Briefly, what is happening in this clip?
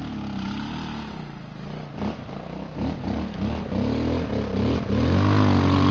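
Yamaha Raptor 660 quad's single-cylinder four-stroke engine revving up and down as it drives through deep creek water, with water splashing.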